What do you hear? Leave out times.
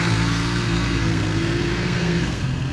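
A gas string trimmer running.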